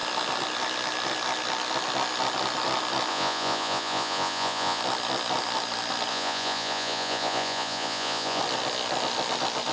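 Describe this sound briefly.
Ryobi HP impact driver hammering without a break as it bores a 1½-inch spade bit through a thick wooden beam, its impact mechanism working hard under the heavy load.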